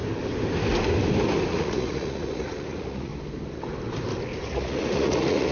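Sea waves washing onto the shore, swelling twice about four seconds apart, with wind buffeting the microphone.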